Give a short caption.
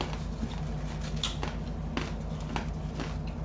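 Close-miked mukbang eating: biting into and chewing crispy roast lechon pork, with scattered crunches and clicks from the skin and meat.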